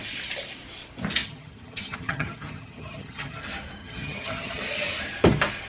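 Handling noise of a wooden board and a tape measure on a workbench: a sliding hiss that comes and goes, and a few knocks, the loudest a knock near the end.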